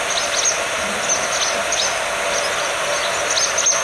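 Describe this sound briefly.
Outdoor nature ambience: small birds chirping in short, high calls scattered throughout, over a steady faint background hiss.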